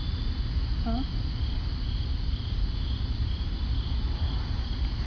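Crickets chirping in a steady, evenly pulsing high trill over a low rumble, with a brief vocal murmur about a second in.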